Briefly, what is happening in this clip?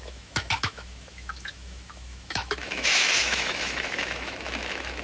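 Small sounds of someone eating soup.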